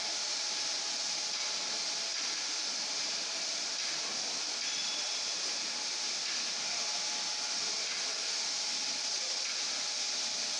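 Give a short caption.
Motor-driven pipe welding turning roll running.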